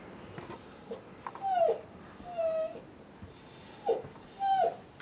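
Baby's short high-pitched squeals, about six in a row, several dropping in pitch at the end.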